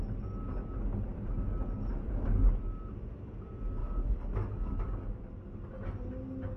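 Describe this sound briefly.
Caterpillar 316EL excavator running, heard from inside the cab, with a steady drone from the diesel and hydraulics.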